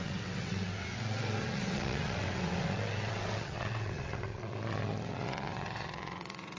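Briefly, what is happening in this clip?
Engine of a monster-truck school bus running loud with its pitch shifting up and down in steps.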